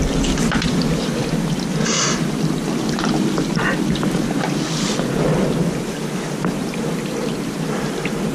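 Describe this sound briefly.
A climber scrambling on bare rock: scattered short scrapes and scuffs of hands and boots against the stone, over a low, steady background hiss.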